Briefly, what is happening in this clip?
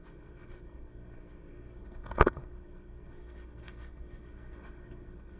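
Wooden spoon stirring and scraping drained pasta and butter in an enamel pot: soft, scratchy strokes over a low steady hum.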